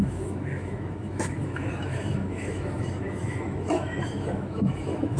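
A handful of light, scattered knocks and taps from a wooden rolling pin and hands working a thin, flour-dusted sheet of dough on a countertop.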